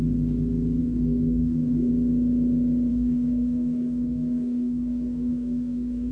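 Large gong tuned to G#1 (about 52 Hz) ringing softly after a gentle mallet stroke: a low, sustained hum with several steady overtones that swells slightly, then slowly fades.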